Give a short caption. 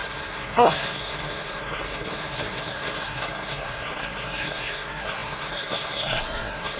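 Night insects trilling steadily in the African bush.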